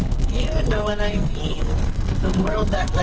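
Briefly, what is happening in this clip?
Steady low road and engine rumble inside a moving car's cabin, with voices talking over it.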